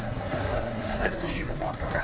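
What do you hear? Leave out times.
Steady rush of airflow in the cockpit of a Schleicher ASK 21 training glider in flight at about 55 knots, with a constant thin whistle running through it.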